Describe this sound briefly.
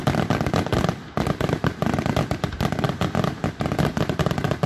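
Daytime fireworks bursting: a few separate bangs.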